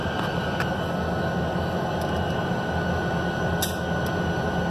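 Steady low engine rumble, heard from inside a car.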